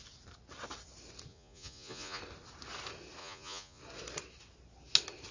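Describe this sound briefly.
Paper banknotes rustling faintly as a stack of bills is handled and flipped through by hand.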